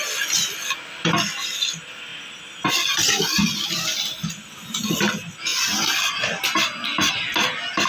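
Wire balloon whisk stirring a thin batter in a bowl, its wires clicking and knocking irregularly against the bowl's side, with a few louder knocks.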